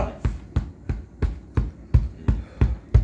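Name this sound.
thumping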